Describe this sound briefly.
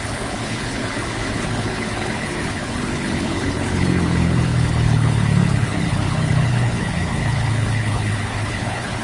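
Battered chicken intestines (isaw) deep-frying in a large wok of hot oil, a steady sizzle.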